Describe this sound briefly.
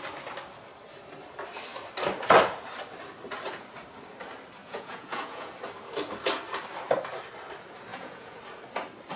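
Cardboard and molded-pulp packaging scraping and rustling as a cat paws and digs at it, with scattered sharper knocks.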